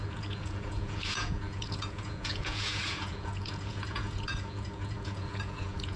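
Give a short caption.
Metal spoons and forks clinking and scraping against ceramic plates of rice as two children eat, in scattered short clicks, over a steady low hum.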